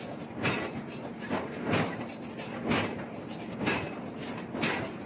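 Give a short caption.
Heavy open-die forging of a hot steel cylinder: regular metallic knocks.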